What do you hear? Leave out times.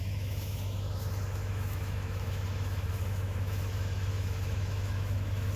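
Combine harvester running steadily as it cuts standing wheat, with a constant low engine drone.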